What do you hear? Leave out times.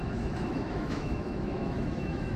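Subway station ambience in a tiled underground passageway: a steady low rumble with a thin, steady high whine above it.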